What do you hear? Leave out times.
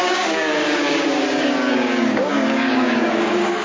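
Several 1000cc four-stroke superbikes racing past one after another, engines revving hard and dropping through gear changes. Their pitch slides up and down as they pass, with no break in the sound.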